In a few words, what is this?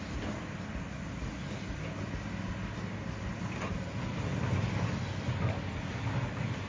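excavator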